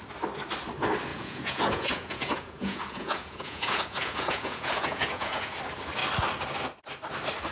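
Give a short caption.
Unboxing handling noise: scattered clicks and knocks as the plastic vacuum power head is turned over in the hands.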